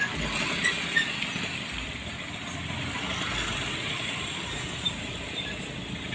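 Passing traffic: a Mitsubishi Colt T120SS pickup and several motor scooters drive by close up, engines running and tyres on the road surface, as a steady mix of engine and road noise.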